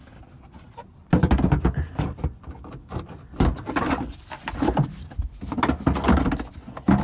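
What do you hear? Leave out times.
Knocks, bumps and clatter of hard car-interior parts being handled and moved about.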